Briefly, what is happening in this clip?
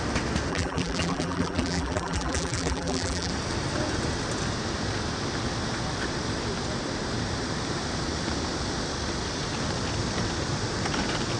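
Steady city hum and rush of a busy open plaza.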